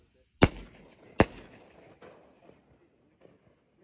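Two consumer aerial artillery-shell fireworks going off, two sharp bangs less than a second apart, each trailing off in echo.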